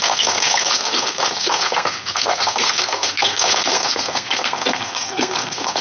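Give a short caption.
Two West Highland white terriers play-fighting on a hard floor: rapid, irregular clicking and scrabbling of claws with scuffling of bodies.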